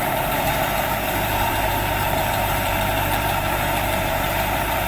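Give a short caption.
Belarus tractor's diesel engine running steadily under load as it drives a wheat thresher, the engine and the turning thresher making one continuous mechanical drone.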